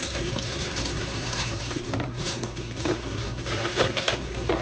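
A plastic produce bag crinkling as romaine lettuce is pulled out and its leaves are broken off, in scattered rustles and short snaps over a steady low hum.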